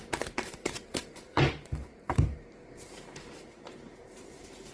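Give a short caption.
Tarot cards being shuffled and handled.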